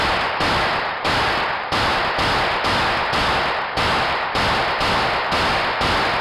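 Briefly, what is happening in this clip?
Intratec TEC-22 .22 LR semi-automatic pistol firing.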